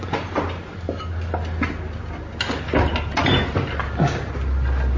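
Scattered metal clinks and knocks as the unbolted gearbox is handled on a transmission jack under the car, over a low steady hum.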